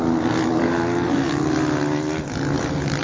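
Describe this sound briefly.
Several dirt bike engines running and revving across the sand, their pitch rising and falling as the bikes pass.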